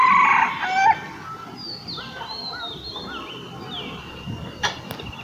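A rooster crows once, loud and about a second long, right at the start; after it, small birds keep up short chirps and falling whistles.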